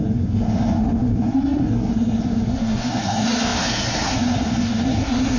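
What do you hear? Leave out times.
Quadcopter motors and propellers whining steadily in flight.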